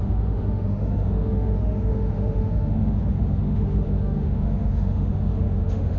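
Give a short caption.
Volvo B7RLE bus's rear-mounted six-cylinder diesel engine running under way, heard inside the passenger cabin along with road and tyre noise.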